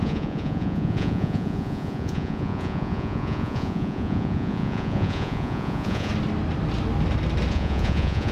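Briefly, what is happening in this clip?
Interior noise on the upper deck of a moving double-decker bus: the engine's steady drone with frequent rattles and knocks from the body and fittings.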